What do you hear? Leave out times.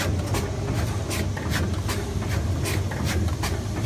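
Knife pleating machine running.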